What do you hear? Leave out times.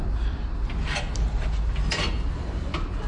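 An RV's pull-out outdoor gas stove sliding out of its compartment on metal drawer rails.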